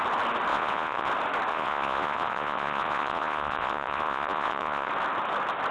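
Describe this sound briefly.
Crowd applauding steadily in a large gymnasium, a dense unbroken clapping that holds at one level throughout.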